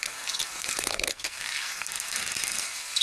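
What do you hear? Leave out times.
Irregular metal clicks, clinks and knocks as steel rollers, bolts and nuts are fitted onto a welded steel bracket, with a hammer tapping a roller onto its bolt.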